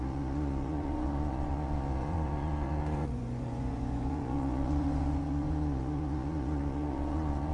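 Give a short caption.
Pilot boat's engines running at speed.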